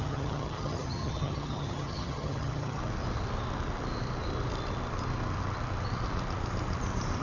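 Steady outdoor hiss with faint bird chirps scattered through it, a couple of faint clicks, and a constant thin high-pitched whine.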